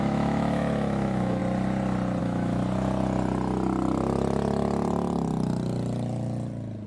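Suzuki Jimny Katana's engine held at high revs as the little 4x4, in two-wheel drive, churns through muddy ruts, its pitch wavering slightly; near the end the revs drop away as the driver eases off.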